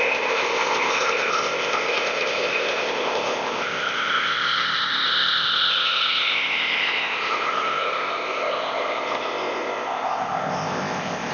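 Radio-controlled scale model trucks and construction machines running: electric motors and gearboxes whining, the pitch gliding up and down, over a steady mechanical din.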